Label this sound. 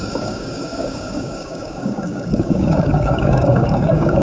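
water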